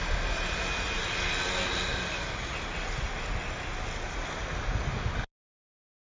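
Steady outdoor city background noise, with wind buffeting the microphone. It drops out into a second of dead silence a little under five and a half seconds in.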